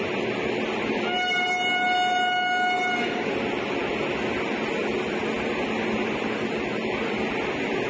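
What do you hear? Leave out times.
Air horn of an approaching Indian Railways WAP-7 electric locomotive, sounding two single-pitched blasts over a steady train rumble.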